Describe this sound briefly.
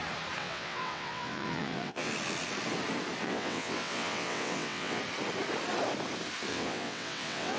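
A wheat field burning: a steady rushing noise of the fire and wind on the microphone, with a few faint voices calling now and then.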